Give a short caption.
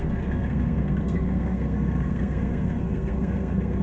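Underfloor diesel engine of a Class 172 DMU running steadily, heard from inside the passenger saloon as the train comes to a stand.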